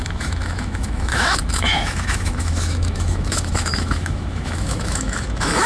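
A tent zipper is pulled twice in short rasping runs, once about one and a half seconds in and again near the end, over a steady low rumble.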